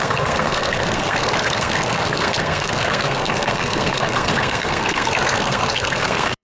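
Water splashing and running steadily over rocks from a small waterfall, with small bright droplet splashes through it; it cuts off suddenly near the end.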